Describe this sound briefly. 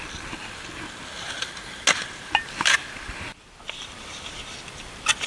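Skateboard on concrete.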